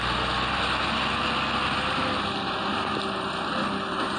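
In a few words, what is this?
truck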